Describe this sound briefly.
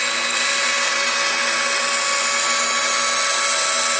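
Band saw running and cutting through a wooden leg blank. The noise is loud and steady, with a few brief dips where the cut eases.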